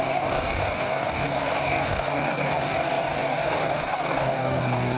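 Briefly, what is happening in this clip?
TBS Discovery quadcopter's electric motors and propellers humming faintly and steadily, heard from the onboard camera.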